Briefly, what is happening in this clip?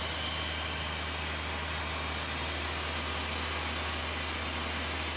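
Ingersoll-Rand T3W drill rig running steadily on its test run: a deep, constant engine drone with an even hiss over it and no change in pace.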